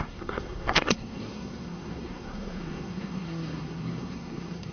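A few sharp knocks in the first second, the loudest just after a second in, then a low steady hum that swells a little in the middle and eases off near the end.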